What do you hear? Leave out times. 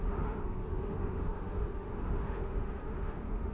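Yamaha NMAX 155 scooter's single-cylinder engine running steadily while riding at moderate speed.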